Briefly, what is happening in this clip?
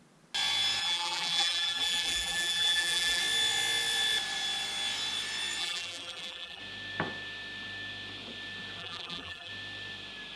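Power saws cutting wood. First a table saw runs with a steady whine as a board is cut, and the whine fades away.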